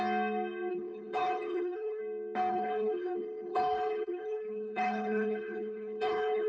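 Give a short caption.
Medium-small church bell swinging.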